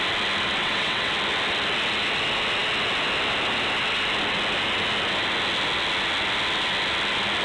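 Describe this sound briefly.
Motor and propeller of a small radio-controlled airplane in flight, heard from a camera mounted on the plane: a loud, steady buzz with wind rush, its whine drifting slightly in pitch.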